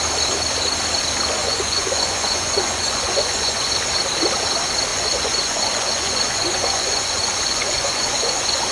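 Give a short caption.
River water flowing and trickling steadily, under a continuous high-pitched chorus of crickets.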